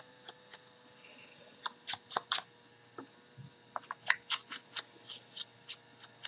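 Quick light taps, about three or four a second, of a foam ink blending tool dabbing ink onto the edges of a small paper butterfly.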